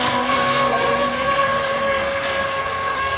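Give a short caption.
Baby Uno Argentina RC speedboat's engine running flat out with a steady high-pitched whine, fading slowly as the boat runs away.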